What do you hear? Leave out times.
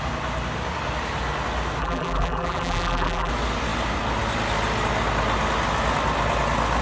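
2014 Freightliner Cascadia semi tractor's diesel engine running as the truck drives slowly around and turns.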